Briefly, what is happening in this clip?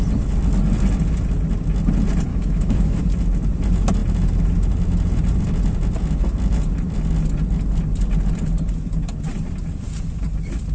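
Car engine and road noise heard from inside the cabin while driving on brick-paved streets.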